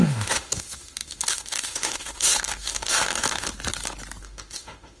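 A baseball card pack wrapper being torn open and crinkled as the cards are pulled out, a dense crackling that is loudest about two and a half to three seconds in and dies away near the end.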